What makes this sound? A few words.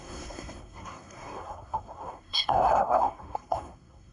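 dog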